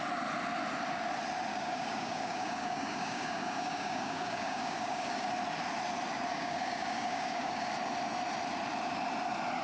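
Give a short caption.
JetCat PHT3-XL model turbine of a large-scale RC Bell 430 helicopter running with a steady whine in a low hover, over the rotor's noise.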